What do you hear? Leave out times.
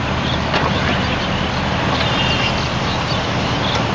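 Suzuki Jimny's 1.5-litre four-cylinder petrol engine running at steady, unchanging revs as the SUV crawls over a dirt off-road track.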